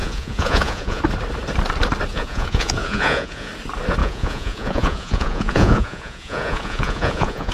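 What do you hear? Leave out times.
Enduro mountain bike descending a rough dirt forest singletrack: a continuous rattle of tyres, chain and frame over roots and bumps, with frequent knocks and a few heavy thumps. The rider is breathing hard from the effort of a timed race stage.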